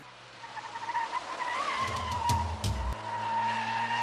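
Car tyres screeching in one long, steady squeal over a low engine hum, with a few low thumps about two to three seconds in.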